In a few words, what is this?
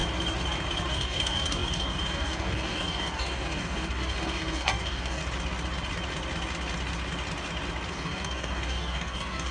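diesel locomotive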